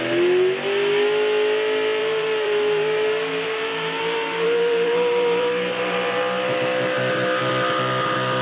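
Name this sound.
tractor engine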